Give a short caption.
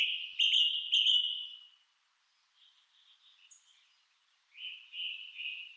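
A songbird singing.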